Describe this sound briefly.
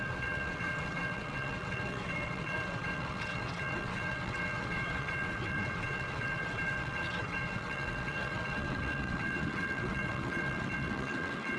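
Railroad grade-crossing warning bell ringing continuously in a steady, even rhythm, with a low engine rumble underneath.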